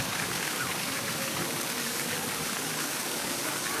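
Steady hiss of outdoor city ambience, with distant traffic noise spread evenly and no distinct events.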